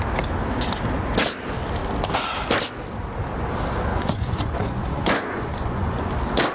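Pneumatic coil roofing nailer firing nails through an asphalt shingle, several sharp shots spaced a second or so apart, over a steady low rumble.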